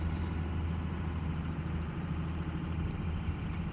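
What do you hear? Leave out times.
Pickup truck driving, heard from inside the cab: a steady low engine hum under road and tyre noise.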